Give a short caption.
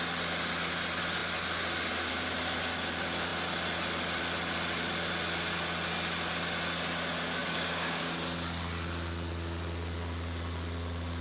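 Seaplane's engines and propellers droning steadily inside the cabin on the landing approach.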